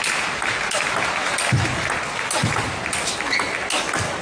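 Table tennis rally: the ball clicking sharply off rackets and the table again and again. Two heavy thuds come about two seconds in, one after the other.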